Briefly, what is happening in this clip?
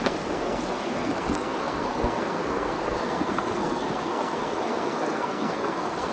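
Shallow rocky creek running over stones: a steady rush of flowing water, with a few short knocks.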